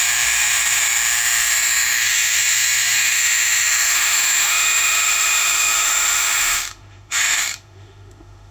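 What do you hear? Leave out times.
Daling DL-1097 cordless hair trimmer fitted with a Wahl T-Wide blade, running at speed with its cam follower filed clear of the motor shaft: a steady electric buzz at about 7,000 rpm, its pitch shifting slightly a couple of times.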